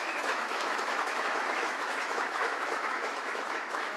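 Audience applauding, a dense, steady clapping with no letup.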